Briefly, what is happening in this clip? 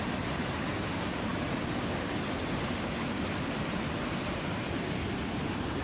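Steady, even rush of falling and tumbling water from a waterfall and its stream below.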